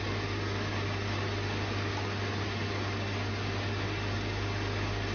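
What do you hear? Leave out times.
CNC oscillating knife cutting machine running as it cuts fabric: a loud, steady mechanical hum and whir with a strong low drone.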